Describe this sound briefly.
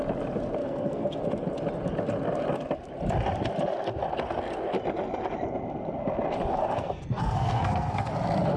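Cruiser skateboard wheels rolling along a concrete sidewalk: a steady rumble with many small clicks.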